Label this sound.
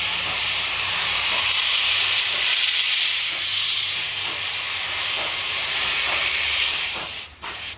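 steam locomotive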